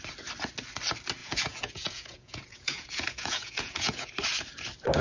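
1986 Topps baseball cards being handled and flipped through one at a time: many light clicks and soft rustles of thin cardboard sliding against cardboard.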